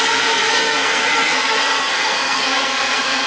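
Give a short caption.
Diesel locomotives hauling a coal train pass close by, their engines running as a steady tone over the rumble of the hopper wagons on the rails.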